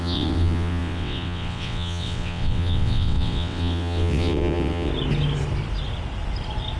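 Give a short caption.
Outdoor ambience: repeated short high chirps from small birds over a low rumble.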